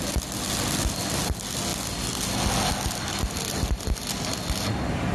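Stick welding arc burning on steel: a steady frying, crackling hiss broken by irregular sharp pops as the electrode burns.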